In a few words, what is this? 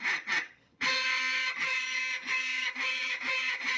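duck call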